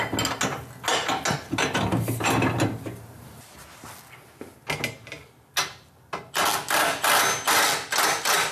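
Steel parts of a swing-out tire carrier knocking and clattering as they are fitted into a hitch receiver. A ratchet wrench follows in quick strokes, about three a second, over the last three seconds.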